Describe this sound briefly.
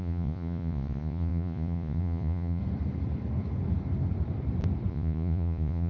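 Steady low rumble of an intercity coach travelling along the road, heard from inside the passenger cabin.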